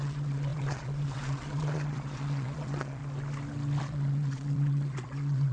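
Small waves slapping and splashing against the jetty's boulders, over a loud, steady low hum.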